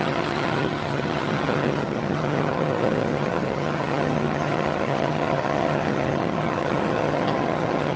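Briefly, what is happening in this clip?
Claas Lexion 630 combine harvester running steadily while cutting a standing cereal crop, a dense, even machine noise.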